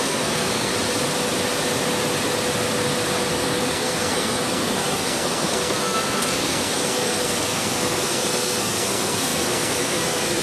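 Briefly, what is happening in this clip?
Steady, even roar of stone-slab factory machinery, with a faint steady tone beneath it.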